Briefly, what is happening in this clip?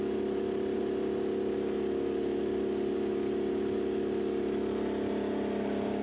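Detroit Diesel 12V92 V12 two-stroke diesel of the Rite 750 Earthquake tractor, heard from the cab.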